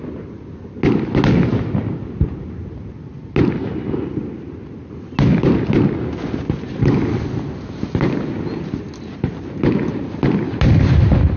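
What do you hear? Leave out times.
Aerial fireworks shells bursting one after another, each sharp bang trailing off in an echo.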